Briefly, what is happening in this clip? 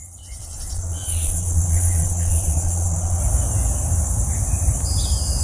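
Steady high-pitched insect chorus.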